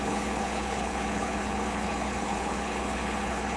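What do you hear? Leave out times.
Engine running steadily under the work platform.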